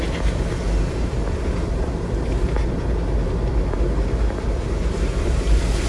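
Jeep driving slowly through floodwater: a steady low rumble with water washing around it.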